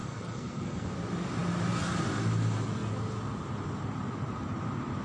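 Steady road traffic with vehicle engines running, one vehicle passing louder about two seconds in.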